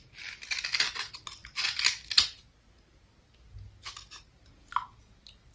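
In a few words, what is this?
slate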